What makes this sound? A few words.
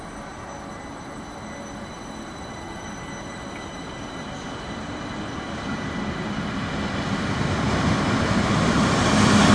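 freight train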